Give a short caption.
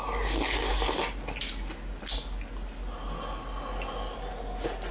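Close-miked eating sounds.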